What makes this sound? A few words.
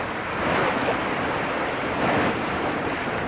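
sea wind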